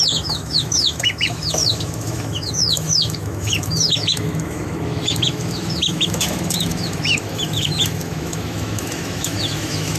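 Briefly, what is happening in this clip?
Ducklings peeping.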